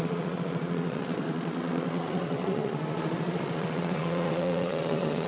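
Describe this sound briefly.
A 1947 Alvis TA-14's four-cylinder engine running while the car is driven, its pitch rising and falling with the revs.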